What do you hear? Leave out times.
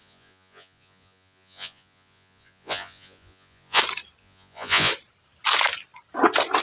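Dry leaf litter, twigs and dead palm fronds crackling and snapping in scattered bursts as they are disturbed.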